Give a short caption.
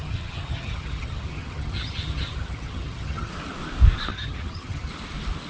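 Outdoor wildlife calls.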